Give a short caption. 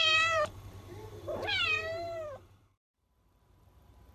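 Two tabby cats in a fight standoff, yowling in long, wavering calls that rise and fall.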